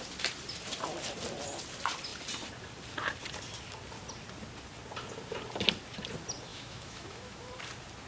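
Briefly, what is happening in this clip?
Chickens clucking in short calls as they forage, with many small taps and rustles from pecking and scratching in dry leaves.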